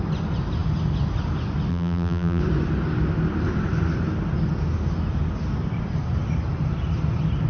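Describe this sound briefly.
Outdoor ambience: a steady low rumble.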